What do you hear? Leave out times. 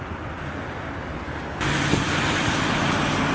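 Steady outdoor rushing of wind and churned water around a newly launched ship.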